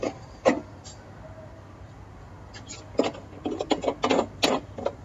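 Vegetables simmering in water in an open kadai, bubbles popping in short irregular plops, more of them from about three to five seconds in.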